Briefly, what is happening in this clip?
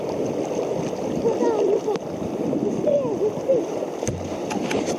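Sea surf sloshing and gurgling against a camera held at the waterline, a steady, muffled churn of breaking waves and foam.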